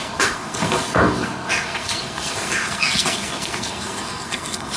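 Scattered light clicks and taps of the new downstream oxygen sensor's wire being handled and routed under the car, most of them in the first two seconds, the loudest about a second in.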